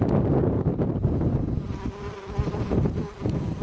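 A flying insect buzzing with a steady hum that comes in about halfway through, over a low rumble of wind on the microphone.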